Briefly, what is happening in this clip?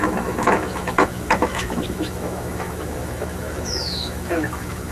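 Small sailboat's rigging being handled.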